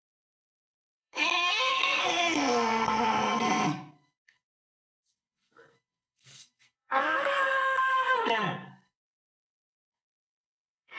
Dinosaur sounds
beast, dragon, groan, growl, horror, monster, scary, screaming, tyrex, zombie